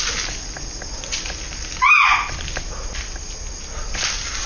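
Crickets chirping steadily, with footsteps on a concrete floor. About two seconds in, one short, high animal call sounds, rising then falling in pitch.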